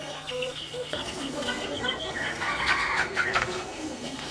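Chickens clucking, many short calls overlapping, busiest around the middle.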